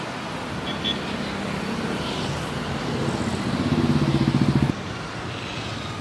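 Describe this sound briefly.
Road traffic at a busy city junction: cars, auto-rickshaws, motorbikes and buses running past in a continuous rumble, with a few short tones along the way.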